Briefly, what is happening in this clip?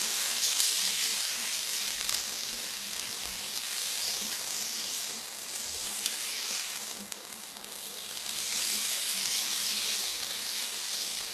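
Beef steak sizzling on a hot griddle plate over a charcoal fire: a steady frying hiss that swells and eases.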